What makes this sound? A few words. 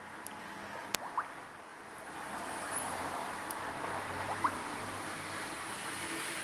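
background noise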